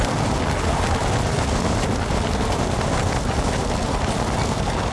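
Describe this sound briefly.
Running noise of a moving passenger train heard from an open carriage window, with wind blowing over the microphone: a steady rumble and rush that does not let up.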